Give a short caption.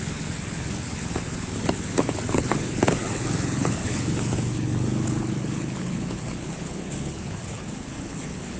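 Steady heavy rain falling on flooded ground.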